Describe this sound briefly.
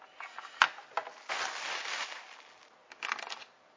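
Plastic zip-top freezer bags crinkling and rustling in bursts as they are handled. Later, over a steady room hum, light taps and rustles as dough balls are pressed flat on a parchment-lined sheet pan with a plastic-gloved hand.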